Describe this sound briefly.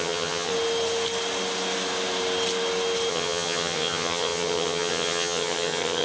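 Hoover WindTunnel upright vacuum cleaner running with a steady motor whine.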